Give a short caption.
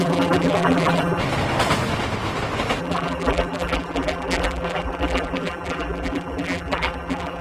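Toyama Chihō Railway electric train running past, its wheels clicking over the rail joints.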